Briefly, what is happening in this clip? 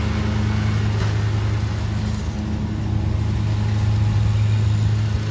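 Towed Cyclone Rake leaf vacuum and the lawn tractor pulling it, engines running steadily with a whooshing rush as leaves are sucked up through the intake hose.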